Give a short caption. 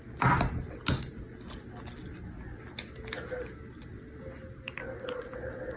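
Several short, sharp knocks and clicks.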